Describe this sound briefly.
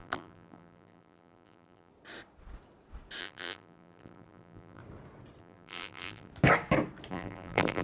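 Aerosol motor cleaner sprayed through a thin straw into an RC truck's electric motor in about eight short hissing bursts.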